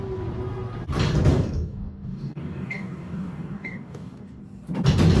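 Otis elevator doors sliding shut about a second in, then two short high beeps about a second apart as the car travels, and the doors sliding open again near the end.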